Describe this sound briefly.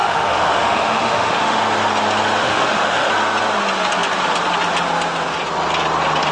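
Large diesel tractor engine running steadily.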